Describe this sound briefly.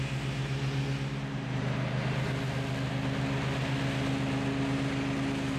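Zero-turn riding mower's engine running steadily while it mows grass.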